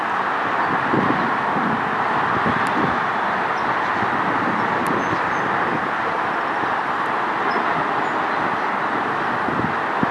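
Steady distant freeway traffic noise rising from the valley below, with light gusts of breeze on the microphone.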